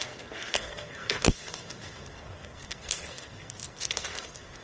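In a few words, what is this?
twigs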